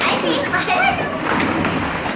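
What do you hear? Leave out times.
Children playing and calling out in a plastic ball pit.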